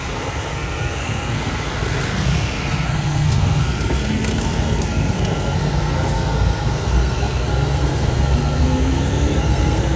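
A Toyota van's engine and road noise heard from inside the moving van: a steady low rumble that grows louder about three seconds in.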